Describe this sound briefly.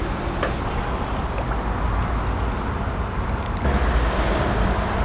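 Gas burner under a wok running with a steady low roar.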